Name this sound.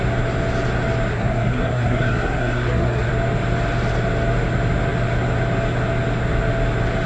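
electric fireplace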